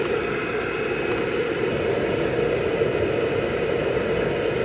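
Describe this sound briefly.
Handheld hair dryer running steadily: an even rush of blown air with a faint steady motor whine.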